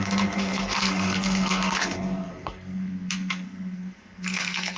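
A cardboard biscuit box being opened and handled, with a run of crackles and clicks for about two and a half seconds. After a quieter pause with a couple of single clicks, the crackling picks up again near the end.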